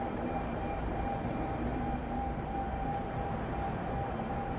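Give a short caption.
Street background noise: a steady low rumble of traffic with a thin, steady high tone over it.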